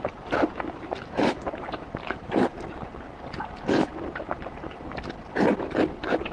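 Close-miked eating: a person slurping and chewing saucy fried eggs. About eight loud wet slurps come at uneven spacing, roughly one a second, with soft smacking and clicking of mouth and chopsticks between.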